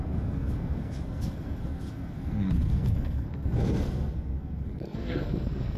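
Steady low road and engine rumble inside a moving vehicle's cabin, louder for a moment about two and a half to three and a half seconds in.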